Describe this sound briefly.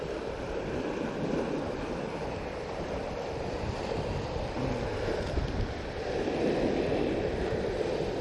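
Sea surf washing against a rocky shore.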